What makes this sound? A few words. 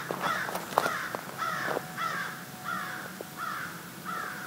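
bird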